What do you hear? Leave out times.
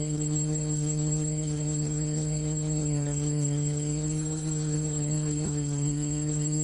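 Seeker 450 multirotor drone's electric motors and propellers droning steadily in flight, heard close up from the onboard camera, with a constant high whine above the hum.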